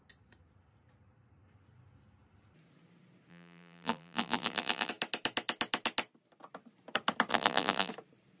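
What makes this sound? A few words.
power drill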